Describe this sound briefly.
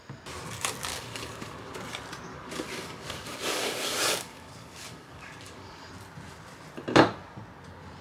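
Plastic cling film being pulled off its roll and stretched over a tart pan.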